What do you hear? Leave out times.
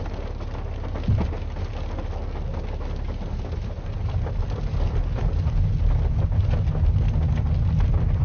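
Heavy rain hitting the roof of a Nissan Note e-POWER, heard from inside the cabin.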